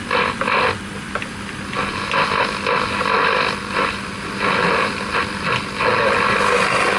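Roberts RFM3 transistor radio being tuned across the AM band: static and crackle with brief snatches of signal coming and going, turning into a steadier hiss near the end, over a faint steady hum.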